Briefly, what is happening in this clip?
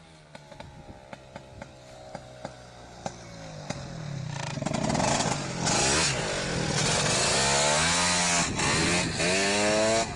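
Piaggio Zip scooter with a 180cc Malossi MHR two-stroke kit running at low revs.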